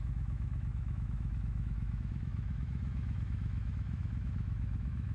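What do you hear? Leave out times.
Triumph Thruxton RS's 1200 cc parallel-twin idling steadily, running through a Scorpion full stainless header and an Arrow stainless slip-on silencer with a carbon end cap.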